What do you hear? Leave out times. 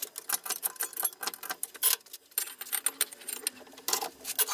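Clicks and knocks of metal and tools being handled.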